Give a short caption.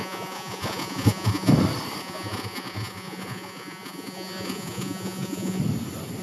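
Dhanbad–Howrah Coalfield Express passenger coaches running past along the platform, a steady rumble and clatter of wheels on rail joints.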